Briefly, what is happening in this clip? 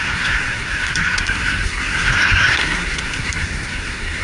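Skis sliding over packed snow, a steady scraping hiss.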